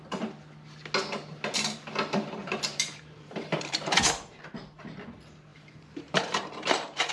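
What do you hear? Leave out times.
Metal hand tools and plumbing parts clanking and rattling in short, irregular bursts.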